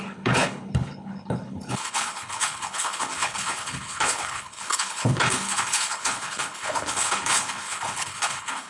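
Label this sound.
kitchen utensils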